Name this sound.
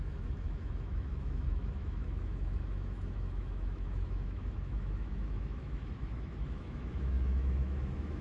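pickup truck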